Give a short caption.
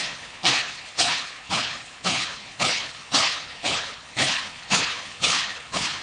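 Steam locomotive 3801, an NSW 38 class Pacific, working hard under load.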